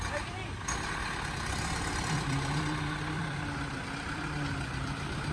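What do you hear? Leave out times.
Truck engine idling steadily.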